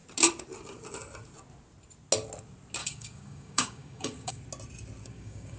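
Aluminium pressure cooker lid being unlocked and lifted off after the pressure has dropped: sharp metal clanks, the loudest about half a second in. Then lighter clinks and scraping of metal on the pot as a spoon goes into the cooked food.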